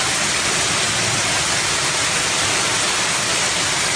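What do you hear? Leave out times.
Floodwater rushing in a torrent through a street: a steady, even rush of fast-moving water.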